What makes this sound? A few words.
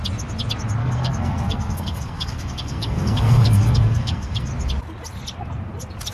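road traffic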